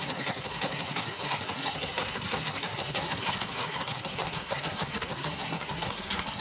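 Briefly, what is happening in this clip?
Stinson L-1's Lycoming R-680 nine-cylinder radial engine running steadily at idle just after starting. It runs cleanly now that the distributor drives have been reset 180 degrees to match the timing at the front of the engine.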